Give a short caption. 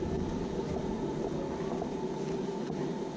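Steady mechanical hum inside a cruise ship, holding two even tones.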